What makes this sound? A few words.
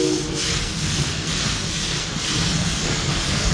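train whistle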